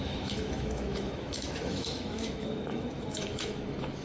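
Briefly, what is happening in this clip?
Close chewing and wet lip-smacking of someone eating curry-coated chicken and rice, with many short sharp mouth clicks.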